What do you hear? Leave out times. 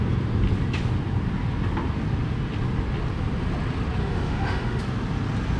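Street traffic: a steady low rumble of passing vehicles.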